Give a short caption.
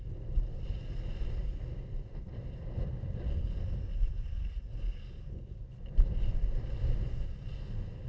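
Wind buffeting the microphone of a helmet-mounted action camera, a steady low rumble, with the hiss of skis sliding over packed piste snow.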